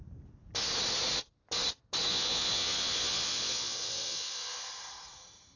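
Air-bag suspension of a 1989 Chevy Suburban dumping air: a loud hiss of air venting from the bags, first two short blasts about half a second in, then one long blast that fades out as the truck settles onto the ground.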